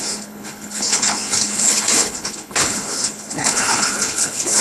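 Handling noises from a flat-screen TV and its cardboard box and packing: rustling and scraping, with a sharp knock about three seconds in.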